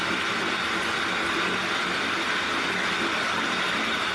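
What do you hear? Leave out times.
Steady rushing noise of a moving vehicle, with small shifts in level a few times.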